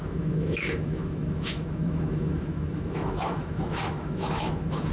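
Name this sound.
clicks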